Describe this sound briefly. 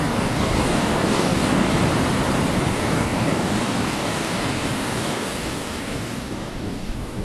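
Recorded ocean waves.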